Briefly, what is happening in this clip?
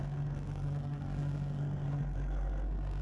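Cat 289D3 compact track loader's diesel engine running steadily.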